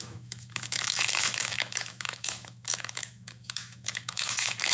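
Foil wrapper of a football trading-card pack crinkling and tearing as it is torn open by hand, in irregular crackly bursts with a lull in the middle and the loudest crinkling near the end.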